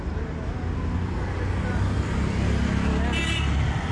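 Road traffic passing close by: a low engine rumble that grows louder as vehicles, including a car and a motorbike, drive past, peaking a little before the end.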